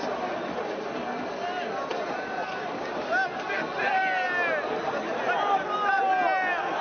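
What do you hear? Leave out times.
Football stadium crowd: a dense mass of overlapping voices shouting and calling.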